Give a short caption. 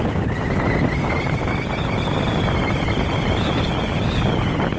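Loud wind rushing and buffeting over the microphone of a camera carried by a downhill skier.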